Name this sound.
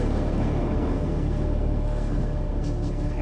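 sheep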